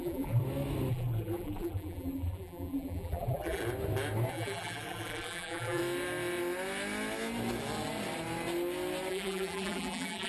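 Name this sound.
car engine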